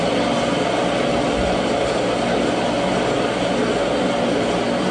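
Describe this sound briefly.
Motor-driven drill chuck spinning a steel bolt while a flat file is held against its threaded end to shorten it.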